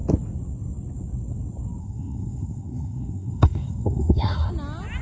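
Low steady rumble on the phone microphone, broken by a few sharp thuds of a soccer ball being kicked. About four and a half seconds in, a voice calls out with a wavering pitch.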